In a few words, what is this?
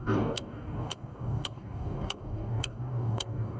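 turn signal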